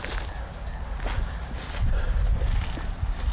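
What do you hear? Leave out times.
Footsteps walking through tall grass and low brush, with rustling stems and a few short clicks scattered through.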